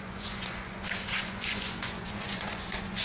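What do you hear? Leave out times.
Irregular rustling and sharp clicks of a phone being handled and moved around while filming, over a steady low hum.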